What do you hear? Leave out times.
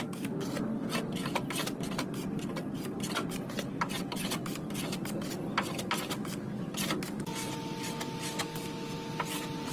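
Plastic spreader scraping body filler across a car door panel: repeated short scrapes and light clicks as the filler is spread and smoothed.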